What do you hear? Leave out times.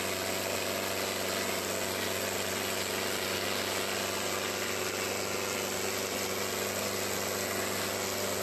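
Tractor diesel engine running at a steady, unchanging speed, pulling a harrow.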